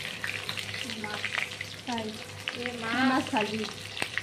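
Pieces of fish sizzling as they shallow-fry in hot oil in a wok, with a metal spatula scraping and clicking against the pan as they are turned.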